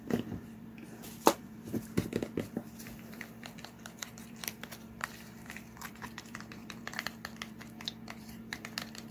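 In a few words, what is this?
stirring stick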